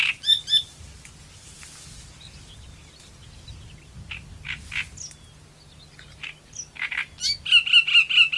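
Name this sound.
songbird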